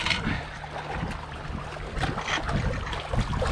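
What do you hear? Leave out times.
Wind buffeting the microphone in a heavy, uneven low rumble.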